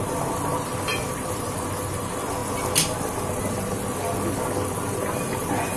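Thick tamarind curry of dried fish (karuvattu kulambu) bubbling at a steady boil in a steel pot, with a few faint clicks as pieces of dried fish are dropped in.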